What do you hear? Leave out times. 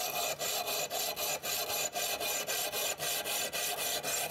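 Titanium-carbide grit rod saw in a hacksaw frame sawing through a ceramic tile in quick, even back-and-forth strokes, cutting on both the push and the pull while following a curved line.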